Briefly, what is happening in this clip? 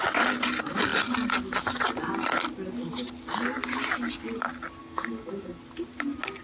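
Close handling noise: fingers fumbling with a small cardboard jewellery box right against the phone's microphone, a string of irregular clicks, scrapes and crunches.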